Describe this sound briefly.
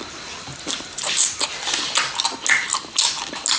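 A person chewing and biting into cooked frog, with many sharp, irregular crunches.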